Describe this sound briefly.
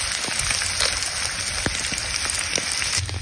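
Wood campfire crackling.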